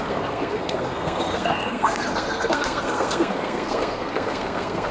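Shallow lake water splashing and trickling around someone wading at the shore, with a few sharp light knocks of metal cooking pots being loaded into a wooden boat.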